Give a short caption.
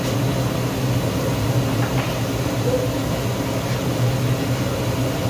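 Steady low roar of a gas burner under a wide iron kadai of bubbling frying oil, with scattered clinks of a metal spatula against the pan.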